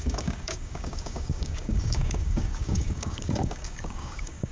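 Scattered knocks, clicks and light splashes as a redfish is netted beside the plastic kayaks and handled in the landing net.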